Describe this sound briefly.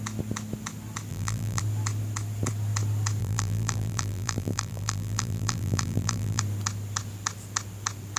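LG Phoenix 3 smartphone camera firing its shutter sound over and over in burst (continuous-shot) mode while the shutter button is held.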